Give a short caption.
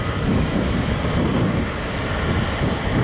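Rolls-Royce Trent 1000 turbofans of a Boeing 787-8 Dreamliner running steadily as the jet rolls on the runway.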